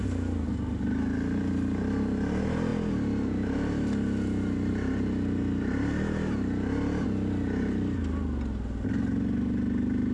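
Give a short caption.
CFMOTO 1000 ATV's V-twin engine running under way on a trail, its revs rising and falling repeatedly as the throttle is worked.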